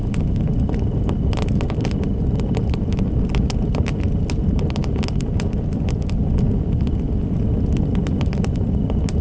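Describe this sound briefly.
Wood fire burning: frequent, irregular sharp crackles and pops over a steady low rumble of the flames.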